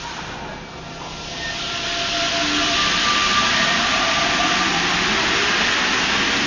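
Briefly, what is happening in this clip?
Rubber-tyred Paris Métro Line 4 train, an MP 89, pulling out of the station.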